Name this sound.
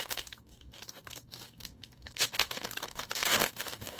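foil wrapper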